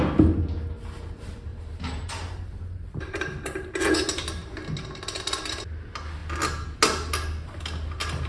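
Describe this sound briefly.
Scattered metal clinks and knocks of hand tools.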